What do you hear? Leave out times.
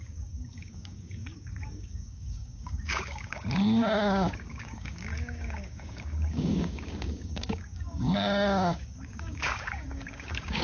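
An animal calling several times with short pitched calls, over fish splashing and churning at the water surface as they feed on pellets.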